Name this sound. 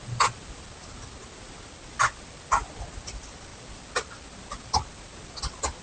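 computer keyboard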